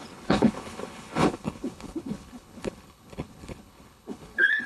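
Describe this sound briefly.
Central Asian Shepherd puppies whimpering.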